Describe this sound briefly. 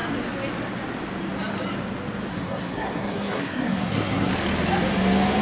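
Urban street traffic: motor vehicles running and passing close by in a steady, dense noise.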